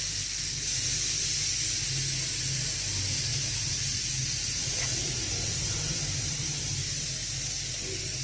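Steady background hiss with a low, wavering hum underneath. No distinct event stands out.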